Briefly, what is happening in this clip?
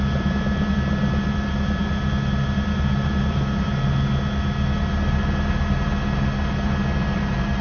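Steady drone of a helicopter's rotor and turbine engine, heard from aboard: a constant low sound that pulses slightly, with a few faint steady higher tones over it.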